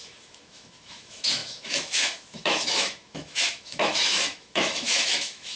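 Trowel scraping mortar onto cement board: a quiet start, then a run of short scraping strokes, roughly two a second, beginning about a second in.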